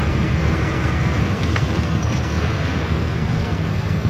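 Steady engine rumble and road noise of a vehicle driving along a highway, heard from inside it.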